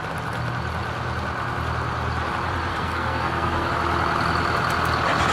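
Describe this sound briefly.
MCI coach's diesel engine running as the bus moves slowly along the drive, growing gradually louder.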